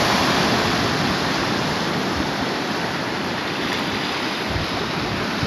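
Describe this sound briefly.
Sea surf breaking and washing over coastal rocks.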